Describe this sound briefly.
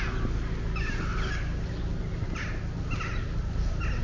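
Crow-family birds cawing.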